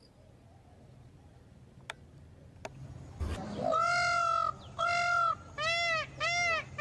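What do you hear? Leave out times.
Indian peafowl calling.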